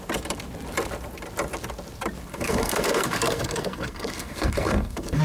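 Light clicking and rustling of loose wiring and plastic dash parts being handled as cables are routed behind a car dashboard, busiest around the middle, with a sharper knock near the end.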